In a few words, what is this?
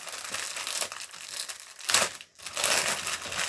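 plastic packaging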